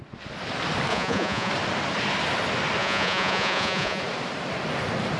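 Coastal ambience of wind and surf: a steady, even wash of noise that starts about half a second in.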